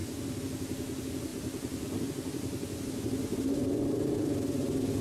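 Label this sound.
car engine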